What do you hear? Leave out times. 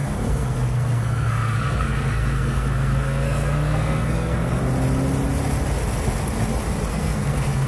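Inside the cabin of a 2016 Ford Focus RS on track.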